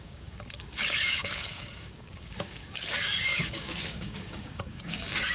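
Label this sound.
water pump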